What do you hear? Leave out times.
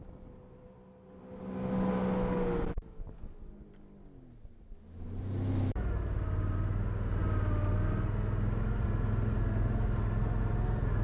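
Engine noise from vehicles running.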